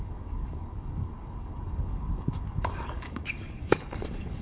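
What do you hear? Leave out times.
Tennis balls struck by racquets during doubles points, heard as a run of sharp pops coming in clusters, with an occasional short shouted word. A faint steady high tone runs underneath most of the time.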